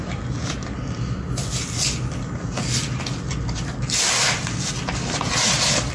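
Cardboard packaging of a Pokémon trading card blister pack being torn open and rustled by hand, with three short tearing rasps, the loudest about two-thirds of the way in.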